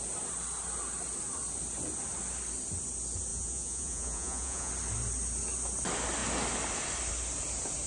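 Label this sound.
insects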